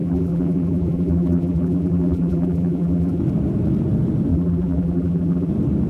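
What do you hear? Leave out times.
Jet airliner cabin noise while the plane moves along the ground.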